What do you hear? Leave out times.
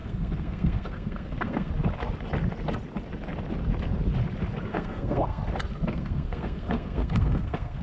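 Mountain bike descending a dirt forest trail, heard from a helmet camera: wind rushing over the microphone and tyres rolling over dirt and roots, with frequent short rattles and knocks from the bike.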